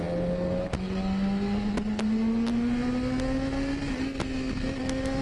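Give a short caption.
BMW S1000RR's inline-four engine heard from the rider's seat.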